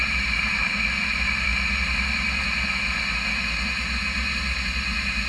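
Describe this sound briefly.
Tormach CNC lathe cutting a 12L14 steel bar under flood coolant: a steady high spindle whine over the hiss of the coolant spray and a low hum.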